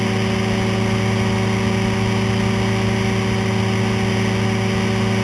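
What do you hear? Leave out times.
Ultralight flying-boat trike's engine and propeller running steadily in cruising flight, loud and close.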